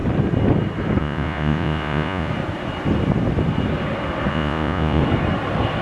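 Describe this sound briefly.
Airbus A330-300's twin Rolls-Royce Trent turbofan engines running steadily as the airliner moves slowly along the runway: a deep rumble with a thin, steady high whine on top.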